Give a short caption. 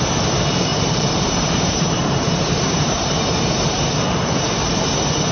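Blue Angels F/A-18 Hornet jet engines idling: a steady, loud rush of jet noise with several high, steady whining tones.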